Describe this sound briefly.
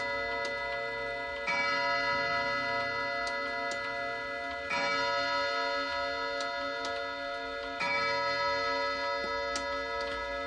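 Mechanical wall clock striking twelve on its gong rods.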